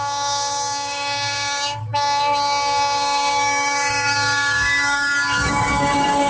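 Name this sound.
train horn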